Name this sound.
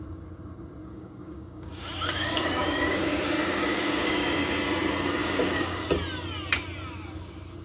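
vacuum cleaner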